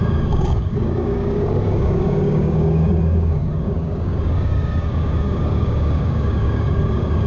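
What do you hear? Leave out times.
Honda ST1300 Pan European's V4 engine running steadily under way, over constant road and wind rumble.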